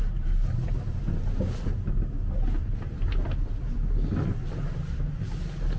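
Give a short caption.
Steady low rumble of an aluminium sailing yacht underway in a rolling sea, heard from inside the cabin, with a few scattered knocks and creaks.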